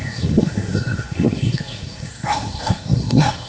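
Wind buffeting the microphone in irregular low rumbles, with short chirping bird calls over it.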